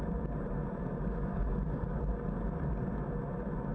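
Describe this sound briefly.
Steady, muffled rumble of wind and tyre-on-asphalt vibration picked up by a camera mounted on a moving bicycle, unchanging throughout.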